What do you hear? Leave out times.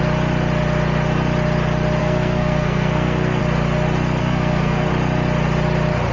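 Huayee SHY360 mini skid steer's engine running steadily.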